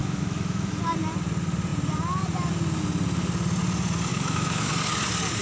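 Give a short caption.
Road traffic noise in slow, congested traffic: vehicle engines running steadily.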